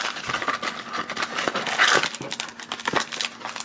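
Crinkling and rustling of blind-box packaging as the box is opened and the black foil bag inside is pulled out and handled.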